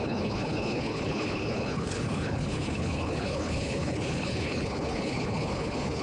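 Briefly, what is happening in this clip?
Steady low rumble of outdoor city background noise.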